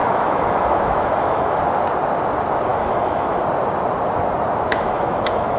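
Pileated woodpecker pecking at dead black walnut wood: two sharp knocks near the end, about half a second apart, the first the louder. Under them runs a steady background hiss.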